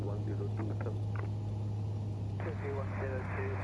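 Cessna 182's engine drone, a steady low hum, as heard through the cockpit headset intercom during the landing approach. About two and a half seconds in, a hissy radio transmission with a voice cuts in.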